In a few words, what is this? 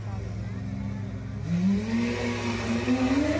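car engine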